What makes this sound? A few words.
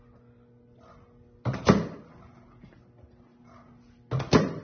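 pneumatic cylinder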